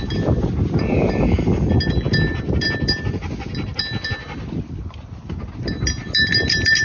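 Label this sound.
dog bell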